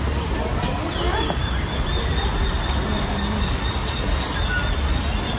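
Insects calling in the forest: a steady, high-pitched drone of two thin tones that sets in about a second in, over a low rumble.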